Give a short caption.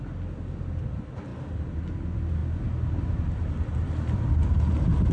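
A Volkswagen Split Screen Kombi with a Subaru EJ25 flat-four engine conversion driving off.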